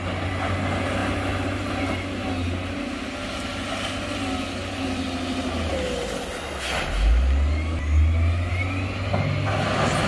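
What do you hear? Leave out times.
Heavy diesel dump truck and wheel loader engines working, revving up and down under load, with a few sharp knocks.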